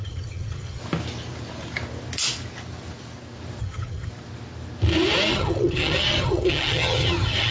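Vevor 48V 2000W brushless motor spinning up and down on the bench as the twist throttle is blipped: a whine that rises and falls in pitch over and over, about every two-thirds of a second, starting about halfway through. Before it, only a few light clicks.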